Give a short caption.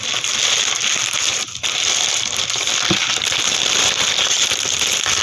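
Plastic bags crinkling and crackling as a double-bagged package is handled and opened by hand.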